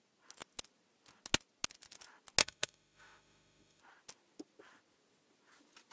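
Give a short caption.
Aerosol can spraying lubricant onto a Master Lock No. 77 padlock in short hissing bursts.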